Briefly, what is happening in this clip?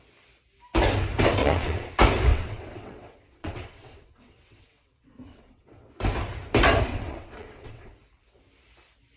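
Boxing gloves punching a hanging heavy bag: flurries of several quick thuds.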